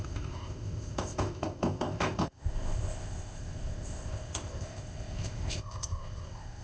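Metal parts of a scissor car jack clicking and knocking as they are handled and fitted together: a quick run of about eight clicks, then two single clicks later on.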